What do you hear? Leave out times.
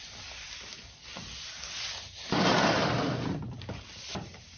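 Flat mop with a cloth pad sliding and rubbing over a laminate floor.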